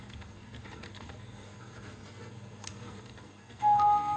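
Typing on a computer keyboard, scattered light key clicks over a low steady hum. About four seconds in comes a loud computer alert chime at two pitches, the system sound of a warning dialog popping up.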